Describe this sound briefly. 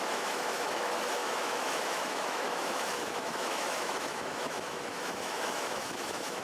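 Steady rush of water and wind on board a passenger boat under way, with a faint, steady drone from the boat beneath it.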